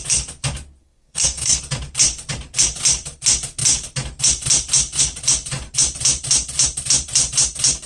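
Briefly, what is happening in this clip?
Smith-Corona Galaxie Deluxe manual typewriter being typed on fast, a quick steady run of crisp keystroke and typebar clacks.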